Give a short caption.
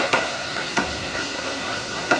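Maida-dough katori frying in hot oil on low flame around a steel bowl mould: steady sizzling and bubbling. A metal slotted spoon ladling oil over it makes several light clinks against the pan.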